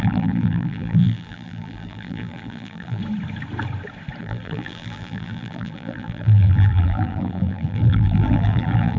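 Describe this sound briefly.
Scuba breathing heard underwater through the camera housing: a hiss of air drawn through a regulator.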